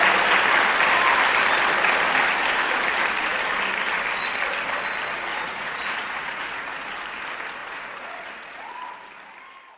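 Audience applauding, fading steadily and cutting off just before the end.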